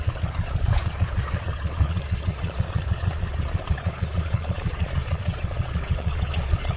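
Water running from a hose into a flooded armadillo burrow, splashing and gurgling at the mouth of the hole. A low, rapid, even throbbing runs underneath it.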